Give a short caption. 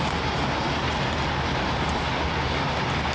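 Steam locomotive hauling a passenger train away, a steady rumble of the running train with a few sharp clicks.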